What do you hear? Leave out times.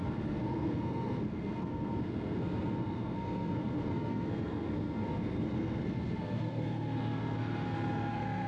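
Boeing 777-300 turbofan engines and airflow heard from inside the cabin over the wing during climb-out: a steady loud rush with a fan whine.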